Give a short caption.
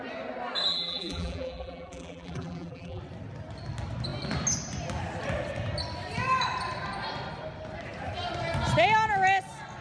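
Basketball game in a gym: a ball bouncing on a hardwood court under the voices of players and spectators calling out.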